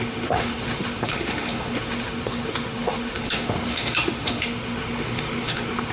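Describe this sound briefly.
Chewing a hard-shell ground-beef taco: crunches of the crisp corn shell and wet mouth sounds in scattered bursts with short pauses between them.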